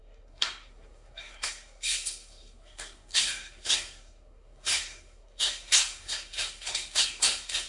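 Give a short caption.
Hammer striking a chisel to cut away the rotten base of a wooden door casing, in runs of quick, sharp, ringing blows with short pauses between.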